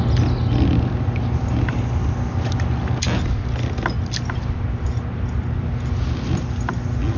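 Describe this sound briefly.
Steady electrical hum of a power substation, a low drone with fainter higher tones held throughout. A man's voice murmurs briefly a few times, and small clicks come now and then.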